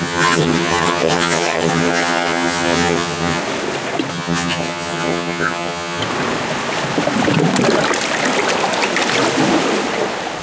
Sea (lapping)
Field-recording, Lapping, Sea, Waves